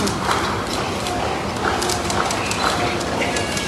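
A string of light, irregular knocks and clicks, several a second, over faint room noise.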